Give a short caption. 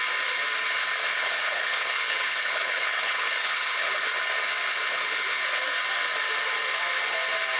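Mini metal lathe running at a steady speed, its chuck spinning while the turning tool cuts a small metal workpiece: a loud, even whine of motor and gearing with no change in pitch.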